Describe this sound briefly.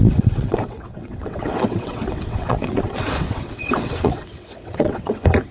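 Wind buffeting the phone microphone, with rubbing and knocking handling noise while an angler fights a fish on a spinning rod and reel.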